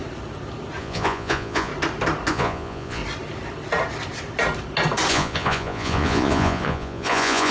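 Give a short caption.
Metal utensils clicking, knocking and scraping against a plate and baking pan as a cake is cut and a slice is served, over a faint steady hum.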